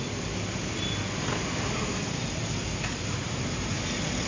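Steady roaring background noise of a roadside food stall, with motorbike traffic on the street outside.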